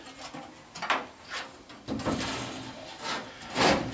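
Furnace blower assembly's sheet-metal housing scraping and knocking as it is handled and lifted onto the top of the cabinet: a series of short rubs and bumps, a longer scrape in the middle and the loudest scrape near the end.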